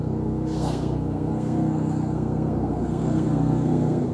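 Steady low motor hum running throughout, with a brief soft rustle about a second in.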